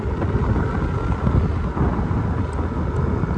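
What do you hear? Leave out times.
Motor scooter being ridden along a rough road: its engine drones and wavers in pitch with the throttle, under steady wind buffeting on the microphone.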